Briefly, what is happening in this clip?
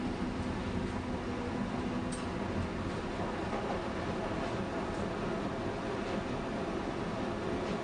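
Berlin U-Bahn small-profile train on line U1 departing a station. Door-closing warning beeps sound.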